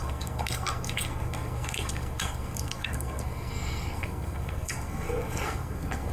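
Close-miked biting and chewing of ice cream bars, one of them a chocolate-coated Dwaeji-bar: scattered sharp mouth clicks over a steady low hum.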